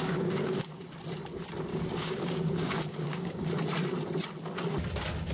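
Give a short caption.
Homemade drum-type chicken plucker running: its electric motor spins the bottom plate with a steady hum while the chicken tumbles and knocks against the rubber plucking fingers.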